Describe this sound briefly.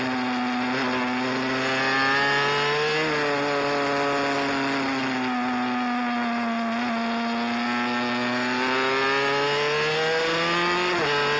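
Mini bike's small engine heard close up from the bike on a track lap, its note climbing steadily under throttle and falling off again, over and over, with several sudden dips and jumps in pitch as the rider shifts and rolls off.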